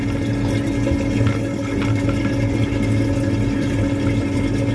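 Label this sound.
aquarium filter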